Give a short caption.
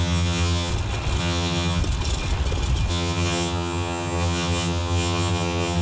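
A BMX rolling fast down a dry dirt trail: tyre rumble and the bike rattling over bumps and loose stones in many small ticks, under steady wind rush on the camera microphone.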